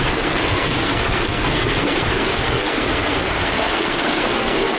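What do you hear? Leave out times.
River current rushing over a rocky riffle: a steady wash of moving water, with uneven deep rumbling mixed in.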